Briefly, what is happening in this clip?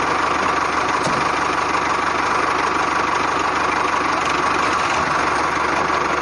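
A motor running steadily at an even pitch, with a constant whine over its hum.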